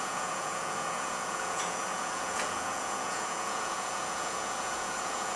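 1983 Matsuura MC-760-V2 CNC vertical machining center running its demonstration program: a steady machine hum with several held whining tones and a few faint clicks.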